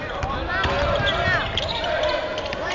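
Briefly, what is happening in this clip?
A basketball bouncing and thudding on a hardwood gym floor during play, a series of irregular sharp impacts, with shouting voices in the echoing gym.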